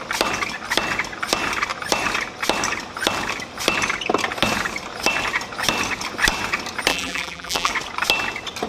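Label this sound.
treadle hammer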